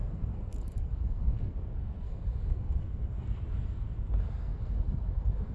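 Wind buffeting the microphone as a steady low rumble, under faint mechanical sounds of a baitcasting reel being worked while a hooked bass is played. A brief high-pitched rattle comes about half a second in.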